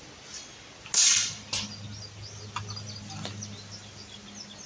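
Barra 1866 lever-action BB gun firing a single shot, a sharp crack about a second in, followed by a few faint clicks.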